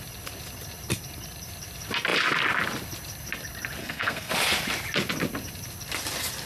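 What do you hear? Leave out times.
Sticks and leafy branches being handled by hand.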